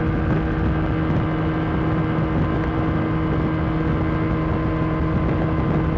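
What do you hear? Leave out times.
Yamaha 25 hp outboard motor driving an inflatable boat at speed, running steadily, with wind on the microphone.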